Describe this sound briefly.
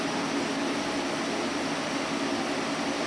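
CNC lathe running as it turns a steel workpiece, a steady machine noise with several humming tones.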